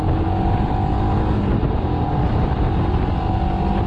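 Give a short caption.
Royal Enfield Himalayan's single-cylinder engine accelerating under the rider.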